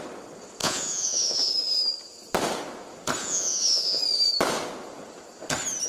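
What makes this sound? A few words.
firework cake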